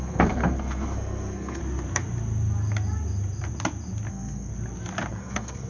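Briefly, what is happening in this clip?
Scattered clicks and crinkles of a foil snack packet being handled, over a low steady hum.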